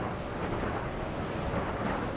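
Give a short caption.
Small fishing boat running across open water.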